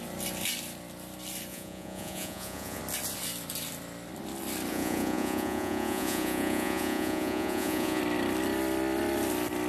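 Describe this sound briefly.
Backpack brush cutter's petrol engine running at high speed while its spinning cutting head goes through grass and weeds.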